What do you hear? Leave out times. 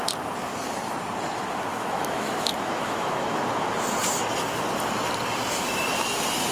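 Steady roar of freeway traffic.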